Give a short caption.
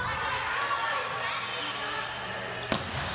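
A volleyball rally on a hardwood gym floor: the ball is struck several times.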